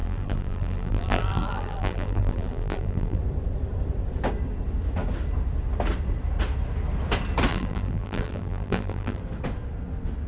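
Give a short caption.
Passenger train rolling out of the station, heard from an open coach doorway: a steady low rumble with irregular sharp clicks and clunks of the wheels over rail joints and points.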